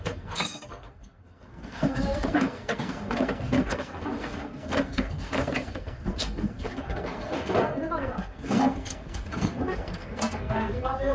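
Hand tools clicking and knocking against stainless-steel sheet and brass fittings as gas-stove valve fittings are tightened with pliers and a screwdriver, in a series of short, irregular clicks.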